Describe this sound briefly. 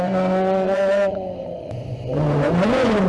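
Rally car engine at full throttle, revs climbing through the gears and dropping at each shift or lift.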